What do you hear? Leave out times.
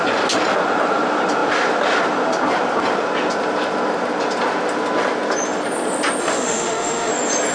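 Tram running along street track: a steady rumble of wheels and running gear, with a few short sharp clicks scattered through it.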